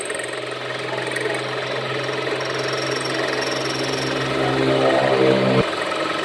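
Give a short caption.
A motor running steadily with a low hum.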